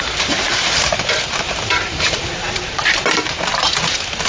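Scattered light clicks and clinks, irregular and not very loud, over a faint steady hiss.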